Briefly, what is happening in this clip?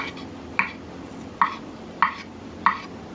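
Vegetable knife chopping soft boiled sweet potatoes into sticks on a wooden cutting board.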